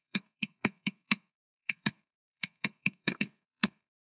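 Stylus tapping and clicking on a tablet as a word is handwritten: about fifteen short, sharp clicks at an uneven pace, with brief pauses between letters.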